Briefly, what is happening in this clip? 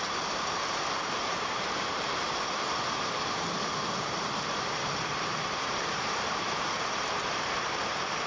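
A steady, even rushing noise with no beat or tune, unchanging throughout.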